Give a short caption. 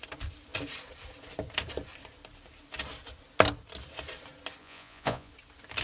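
Irregular clicks, knocks and rubbing of plastic as a hand works a washing machine's drain hose connection on the plastic sink waste trap, with a few sharper knocks.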